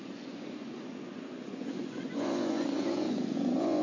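A vehicle engine running, much louder from about two seconds in, its pitch wavering up and down as it revs.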